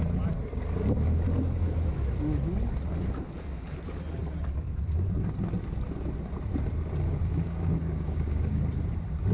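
Can-Am 570 ATV engine running steadily while the quad, sunk nearly to its racks, pushes through deep mud water.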